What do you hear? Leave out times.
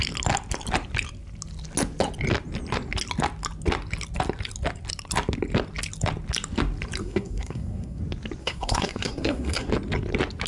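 Close-miked chewing of raw penis fish (fat innkeeper worm): wet, crunchy bites and chews in a dense run, with a couple of brief pauses.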